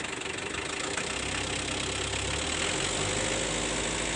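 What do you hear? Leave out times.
Mitsubishi L300 four-cylinder diesel engine idling with a steady diesel clatter, freshly started after a timing belt replacement.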